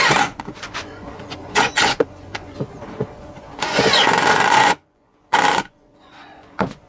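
Cordless drill running in short bursts as it drives screws into the wooden frame, the longest burst about a second long about four seconds in, followed by a sharp knock near the end.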